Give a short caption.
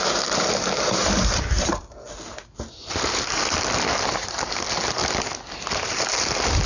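Paper packing crinkling and rustling as it is pulled out of a small cardboard box and unwrapped from a figurine, with a few sharp clicks from handling the box.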